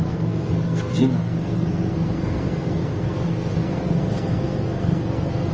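A steady low rumble with indistinct voices in it.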